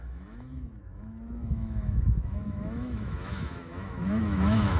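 Snowmobile engine revving in repeated rising-and-falling surges as the sled plows through deep powder, growing much louder as it comes close.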